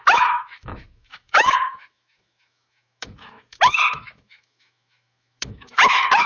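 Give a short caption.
Small black-and-white dog barking in excited play, about ten short, sharp barks spaced irregularly with pauses between them.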